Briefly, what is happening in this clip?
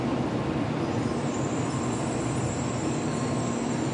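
N700 series Shinkansen train running slowly into a terminal platform as it comes to a stop: a steady rumble of wheels and running gear.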